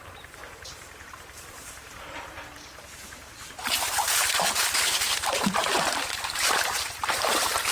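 A dog splashing through a shallow stream, starting about halfway in with a run of loud, repeated splashes. Before that there is only a faint trickle of water.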